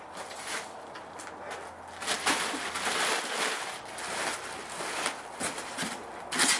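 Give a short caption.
Plastic packing bags crinkling and rustling as they are pulled out of a cardboard box, along with foam packing being handled.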